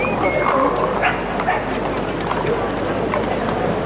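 Horses' hooves clopping on a hard road, a few irregular strikes, over indistinct crowd chatter.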